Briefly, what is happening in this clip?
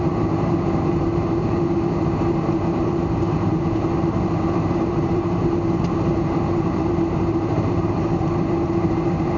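Jet airliner's engines at taxi power heard inside the passenger cabin: a steady hum with one constant tone over a low rumble, unchanging throughout.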